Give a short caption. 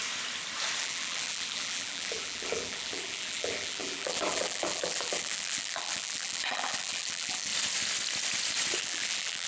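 Minced meat sizzling as it fries in hot oil in a frying pan.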